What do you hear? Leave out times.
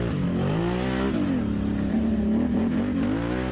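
Can-Am Renegade XMR 1000R ATV's V-twin engine revving up and down over and over.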